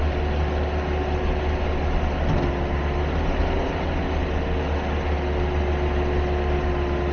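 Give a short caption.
Bobcat 773 Turbo skid steer's turbo diesel engine running as the machine drives and turns, its pitch steady with swells in loudness.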